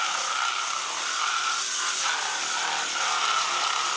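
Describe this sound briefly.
Corded angle grinders fitted with sanding discs running steadily against peeling pool plaster: a continuous motor whine over the rasp of the disc grinding the surface.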